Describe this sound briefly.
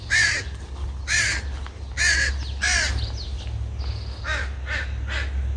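Several crows cawing in alarm.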